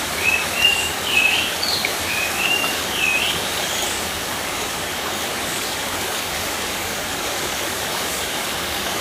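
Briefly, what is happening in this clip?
Shallow river running over stones, a steady rush of water, with a bird calling in a few short chirping notes now and then.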